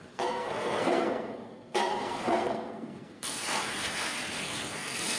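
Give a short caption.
Several swishing strokes of a squeegee pushing dirty, soapy water across a rug and wet tile floor.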